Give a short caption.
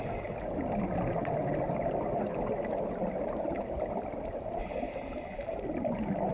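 Underwater ambience: a steady rushing, gurgling water noise.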